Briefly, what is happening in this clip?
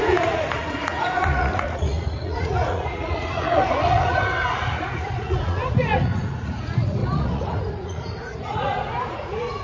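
Basketball dribbled and bouncing on a hardwood gym floor during play, with indistinct calls and chatter from players and spectators throughout.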